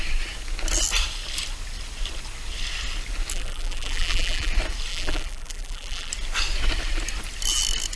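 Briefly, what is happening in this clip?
Water rushing and splashing along a plastic sit-on-top kayak's hull, with spray hissing off the bow in repeated surges, as a hooked marlin tows the kayak; wind rumbles steadily on the microphone.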